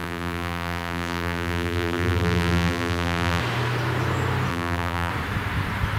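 A motor vehicle passing, its low engine hum and a hiss swelling to a peak about two and a half seconds in and then fading.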